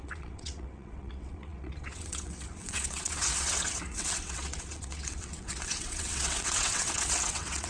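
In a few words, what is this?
paper wrapper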